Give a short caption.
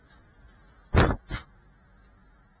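Handling noise on the drone's onboard camera microphone as the drone is picked up off the ground.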